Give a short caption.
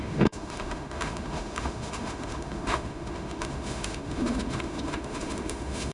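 Close-up handling of soft peeled, roasted eggplants on a tray: small rustles and taps as fingers open them, with a few sharp knocks.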